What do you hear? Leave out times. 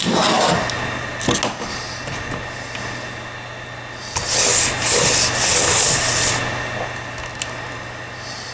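A laptop's plastic case being handled on a work mat: scattered sharp clicks and knocks of the case and its latches.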